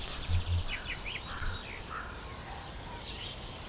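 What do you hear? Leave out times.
Birds calling and chirping over and over.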